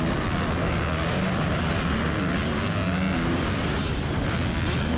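Motocross bike engine at race pace, heard from a camera mounted on the bike, its note rising and falling with the throttle, over a dense rushing noise and the engines of the other bikes in the pack.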